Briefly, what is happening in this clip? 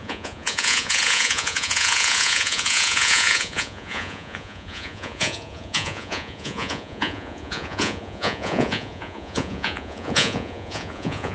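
Ratchet strap being cranked in repeated strokes, each a run of rapid clicking, as it draws a steamed oak plank tight around a bending jig.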